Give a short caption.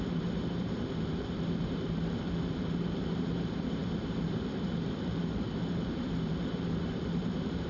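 Jet airliner cabin noise on approach: a steady rumble of engines and airflow with a constant low drone, unchanging throughout.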